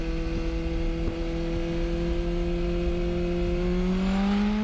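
A motor vehicle engine running loudly at a steady pitch, then rising in pitch near the end as it revs up.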